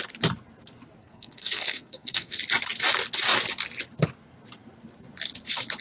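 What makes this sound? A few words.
card pack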